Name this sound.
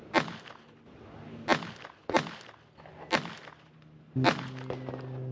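pistol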